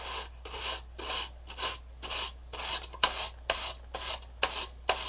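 A stiff-bristled brush scrubbing back and forth across the slotted plastic needle bed of a Bond Ultimate Sweater Machine knitting machine, in quick rasping strokes of about two a second. A few sharp clicks come in the second half. This is the brushing-out stage of cleaning the needle bed.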